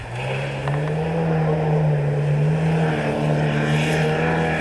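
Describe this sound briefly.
VW 1302 Beetle's air-cooled flat-four engine racing up a hill-climb course at full throttle.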